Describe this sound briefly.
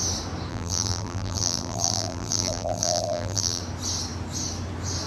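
Doves cooing.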